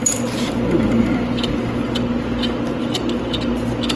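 Scattered light metallic clicks and taps from a 10mm socket ratchet loosening a motorcycle horn's mounting bolt, with one sharper click near the start, over a steady low hum.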